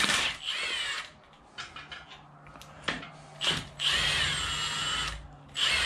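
Milwaukee Fuel cordless ratchet running in repeated bursts, its motor whine rising and falling with the ratchet head clattering, as it spins rusted sway-bar bolts loose. The longest run comes a little past halfway through.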